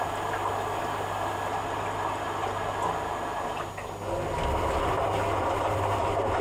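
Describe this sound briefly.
Hoover A8506 washer-dryer in a cotton rinse.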